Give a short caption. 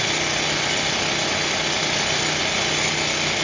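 Toku TS 55 pneumatic rock drill running continuously as it bores into rock.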